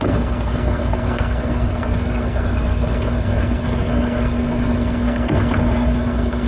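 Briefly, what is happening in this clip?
Metal spoon clinking against a ceramic plate while serving boiled pasta: several sharp clinks.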